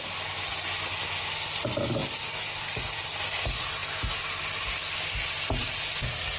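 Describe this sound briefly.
A knife chopping green chillies on a cutting board.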